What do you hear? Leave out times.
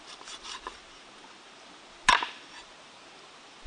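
Cleaver chopping raw chicken on a wooden chopping block.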